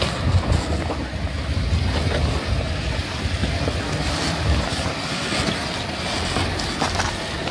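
Off-road vehicle engine running low as it crawls down a rock ledge, with wind buffeting the microphone. A couple of sharp clicks near the end.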